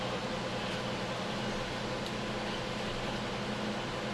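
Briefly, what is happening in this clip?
Diesel engine of a three-axle double-decker bus idling steadily, heard on board.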